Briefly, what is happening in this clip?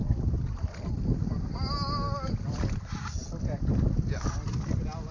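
Wind buffeting an action camera's microphone, a steady, fluctuating low rumble.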